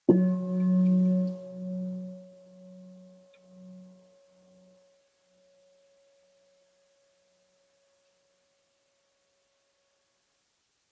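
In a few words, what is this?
bell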